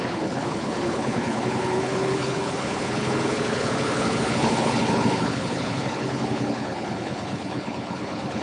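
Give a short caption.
Scania single-deck bus diesel engine and ZF automatic gearbox, heard from inside the saloon as the bus drives and gathers speed.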